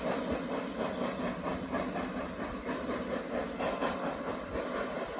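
A train running along the heritage railway line, heard as a steady, even rumble with no single event standing out.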